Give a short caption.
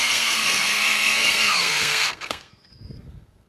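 Metabo SB 18 LTX-3 BL Q I 18 V brushless cordless drill in first gear driving a 10 mm by 300 mm screw into timber without a pilot hole. The motor and gearbox give a loud, steady whine that drops in pitch as the head countersinks into the wood.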